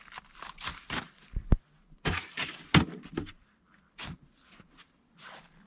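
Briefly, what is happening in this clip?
Footsteps crunching in snow and camping gear being handled: irregular rustles, crunches and knocks as bags and a folding chair are set down.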